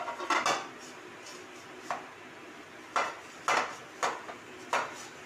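Metal steamer lid knocking and clinking as it is handled and wiped dry of condensation with a cotton cloth. A quick cluster of knocks comes near the start, then five single sharp clinks follow about half a second to a second apart.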